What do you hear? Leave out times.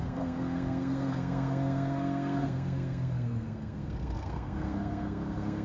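BMW E39 530i's inline-six engine heard from inside the cabin, running at fairly steady revs under load.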